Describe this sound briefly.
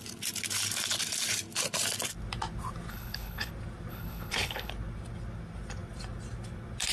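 Foil wrapper of a chocolate surprise egg crinkling and tearing as it is peeled off, in several bursts. Between the bursts come scattered sharp clicks and taps as small plastic toy capsules are handled and set on the table.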